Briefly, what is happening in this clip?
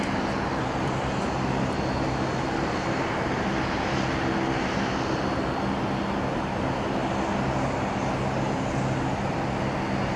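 Airbus A320-214's twin CFM56-5B turbofan engines running at idle thrust as the jet taxis onto the runway: a steady engine hum.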